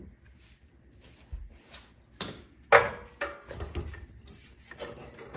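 Small clicks and light taps of a screwdriver and metal parts as a snowblower carburetor's throttle linkage and spring are fitted by hand. The sharpest click comes about three seconds in.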